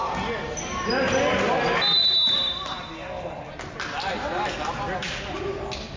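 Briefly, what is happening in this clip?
A basketball bouncing on a gym floor during a youth game, with voices of players and spectators calling out in an echoing gymnasium.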